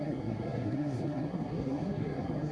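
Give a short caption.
Steady cabin noise of an Airbus A320 in climb, heard from a window seat over the wing: the low, even rumble of its IAE V2500 turbofan engines and the rush of air past the fuselage, with a thin steady whine above it.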